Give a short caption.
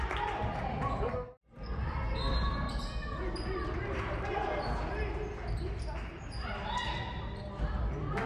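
Basketball game sound on a hardwood gym court: the ball bouncing, with players and spectators calling out across the gym.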